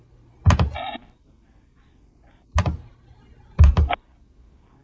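Computer mouse clicks: a few short, sharp clicks about a second in and near three seconds, and the loudest, followed quickly by two smaller ones, about four seconds in.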